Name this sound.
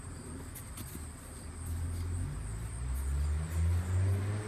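car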